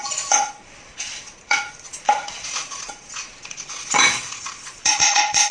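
A spoon scraping roasted dals, whole spices and dried red chillies out of a nonstick pan into a steel mixer-grinder jar, with the seeds pattering into the jar. Near the end, a quick run of about six ringing metal taps as the spoon knocks against the pan or jar.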